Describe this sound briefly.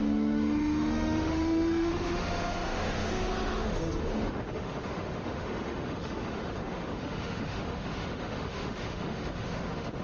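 Jaguar XJS racing V12 engine running hard at speed on track.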